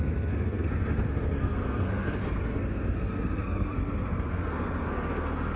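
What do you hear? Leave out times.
Kawasaki Z750S inline-four engine running steadily on the move, with a steady low hum under an even rush of wind and road noise from a bike-mounted camera.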